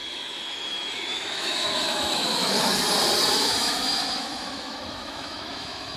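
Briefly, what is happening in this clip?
120 mm Taiwan Tornado electric ducted fan in a Skymaster F-18 RC jet making a fly-by.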